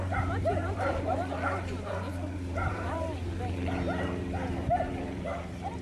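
A dog yipping and whining over and over in short calls, with people talking in the background and a steady low hum underneath.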